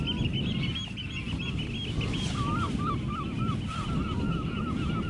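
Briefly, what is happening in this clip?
A flock of waterbirds calling across the estuary.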